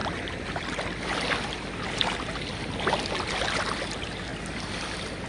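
Sea water sloshing and splashing as people wade through it waist-deep, with irregular small splashes over a low wind rumble.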